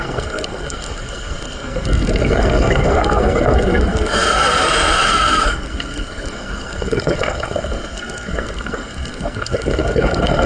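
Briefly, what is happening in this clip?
Scuba diver breathing through a regulator underwater.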